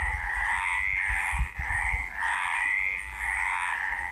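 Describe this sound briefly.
A chorus of many frogs croaking, their rapid, overlapping calls repeating without pause.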